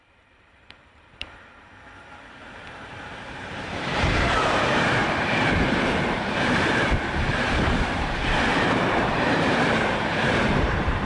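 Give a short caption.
Trenitalia regional passenger train running through the station without stopping.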